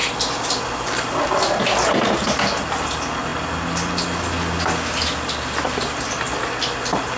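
Munchkin cat licking a kitten's fur: short, wet clicking licks at an uneven pace, with a louder, longer noise about two seconds in.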